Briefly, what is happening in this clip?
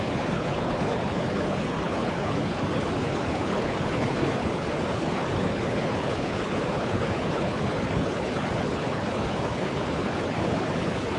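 Toxaway Falls, a waterfall sliding down a broad sloping rock face and splashing into the pool at its foot, making a steady, even rush.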